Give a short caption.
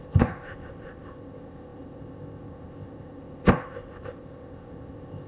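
Kitchen knife chopping vegetables on a wooden cutting board.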